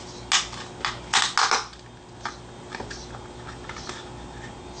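Snap-on plastic lid of a deli cup being pried open by hand: a run of sharp plastic clicks and cracks in the first two seconds, bunched together near the end of that run, then a few faint ticks.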